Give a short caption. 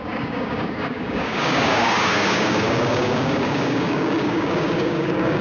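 Aircraft passing by.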